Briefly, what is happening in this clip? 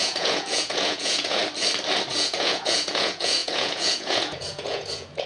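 Plastic pull-cord vegetable chopper being worked by hand: the string is yanked out and rewinds over and over, spinning the blades in the bowl as they chop an onion fine.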